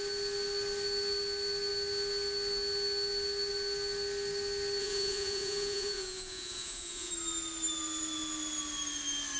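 Dynamax ducted fan driven by a Neu 1527 electric motor, running at full power (about 4.7 kW) with a steady high whine that reads about 107 dB on a sound meter. About five and a half seconds in it is throttled back, and the whine falls steadily in pitch as the fan slows.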